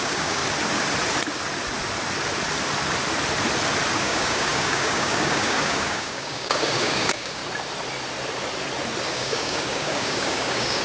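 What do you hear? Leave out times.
Shallow stream running over rocks: a steady rush of water that shifts slightly in tone a few times.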